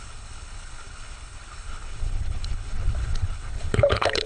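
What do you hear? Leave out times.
Muffled underwater sound picked up by a submerged camera in shallow sea water: a steady low rumble with gurgling, and scattered knocks and splashes.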